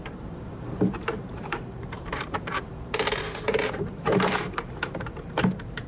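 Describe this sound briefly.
Small objects handled in and around a wooden box: irregular clicks, knocks and light rattles of small parts.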